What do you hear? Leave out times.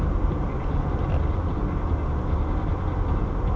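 Steady road noise inside a car cabin at highway speed: a low rumble of tyres on pavement and engine hum, with no change in level throughout.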